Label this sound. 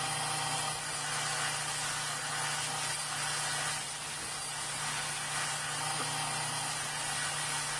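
belt grinder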